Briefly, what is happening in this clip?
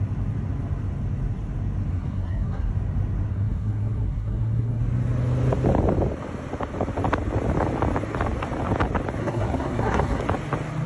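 Car engine and road noise heard from inside the cabin of a moving car.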